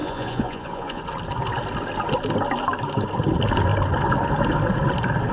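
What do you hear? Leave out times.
Scuba diver breathing through a regulator underwater.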